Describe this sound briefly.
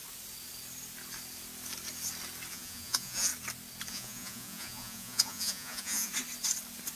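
A person eating close to the microphone.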